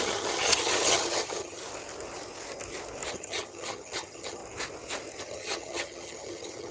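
Clothing fabric rubbing over the camera's microphone in a loud rustle at the start, then faint irregular clicks and light rustles, a few each second.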